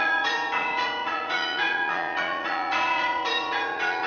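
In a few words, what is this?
church bell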